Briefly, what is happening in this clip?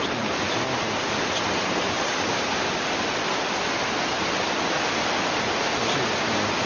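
Fast mountain stream rushing over rocks in white-water rapids: a loud, steady rush of water.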